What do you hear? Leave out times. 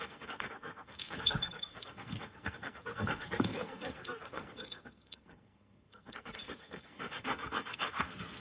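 Giant schnauzer panting in spells, with short quiet pauses between.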